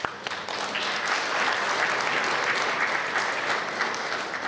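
Audience clapping, a dense patter of many hands that swells about half a second in and eases off near the end.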